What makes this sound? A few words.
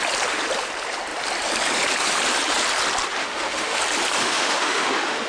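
lake waves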